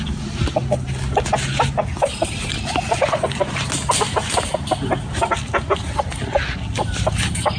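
Rooster clucking in quick irregular runs of short clucks.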